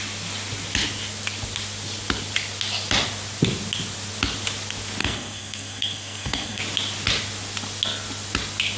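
Sharp, irregular clicks made by hand by a performer, about two to three a second, starting about half a second in. A faint steady low hum runs underneath.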